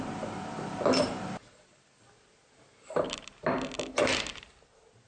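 A few short knocks and clinks of metal parts being handled while a heated worm wheel is shrink-fitted onto a dividing head's spindle: one about half a second in, then a small cluster between about two and a half and four seconds in, with dead silence between.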